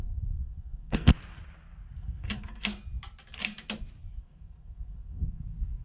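A single shot from a Bergara B14R bolt-action .22 rimfire rifle, a sharp doubled crack about a second in. About a second later comes a quick series of metallic clicks as the bolt is worked to eject the case and chamber the next round.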